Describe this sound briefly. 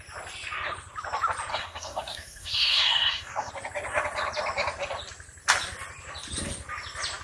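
Domestic ducks in a flock giving faint, scattered short calls.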